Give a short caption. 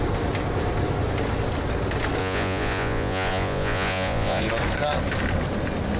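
Steady engine and road noise of a moving car heard from inside.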